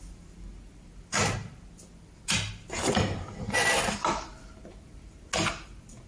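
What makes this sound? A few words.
chisel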